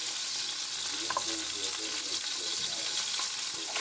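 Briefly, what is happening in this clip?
Chicken thighs frying in hot olive oil in a skillet: a steady sizzle, with the oil now and then popping and spattering.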